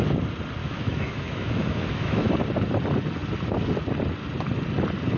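Road noise from a moving vehicle, with wind buffeting the microphone in a steady, rough rush.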